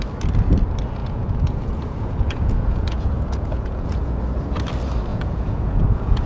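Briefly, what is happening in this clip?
Wind on a head-mounted camera's microphone: a steady rumbling noise that swells in gusts several times, with scattered small clicks and scrapes.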